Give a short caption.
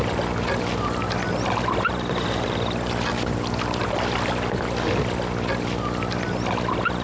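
Canoe paddles working flat water in reverse strokes, with small splashes and drips and a few sharp knocks, over a steady low hum.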